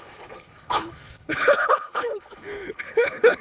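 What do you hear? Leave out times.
Lake water splashing as a swimmer plunges in and swims.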